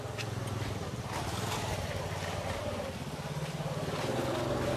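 A small engine running steadily with an even beat, growing a little louder and higher about four seconds in.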